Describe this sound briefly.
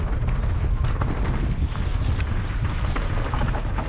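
Mountain bike riding fast down a dirt trail: wind buffeting the microphone and the tyres rumbling over the ground, with frequent sharp clicks and rattles from the bike over rough ground.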